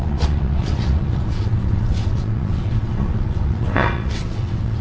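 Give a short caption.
A few light knocks and clicks of things being handled.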